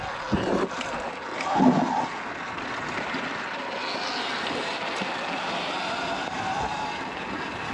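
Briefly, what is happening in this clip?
Wind rushing over a helmet-mounted camera with tyre noise from a Sur-Ron electric dirt bike riding over gravel.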